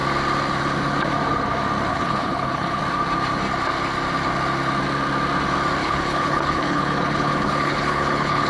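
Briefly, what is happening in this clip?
Quad bike (ATV) engine running at low speed.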